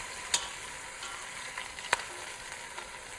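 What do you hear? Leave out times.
Veal paupiettes frying in a stainless steel pot, a steady hiss, as they are turned one by one. Now and then a sharp click of the tongs against the pot.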